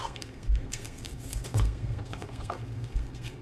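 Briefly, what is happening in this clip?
Trading cards and foil pack wrappers being handled by hand: rustling and crinkling, with scattered soft knocks as cards are set down on the stacks on the table.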